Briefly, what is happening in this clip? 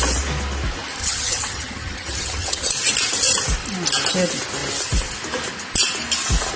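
Dry split black urad dal poured from a steel bowl into a pressure cooker of soaked rice: the falling lentils hiss and patter onto the rice and steel in several bursts, with a few light clinks of the bowl against the cooker.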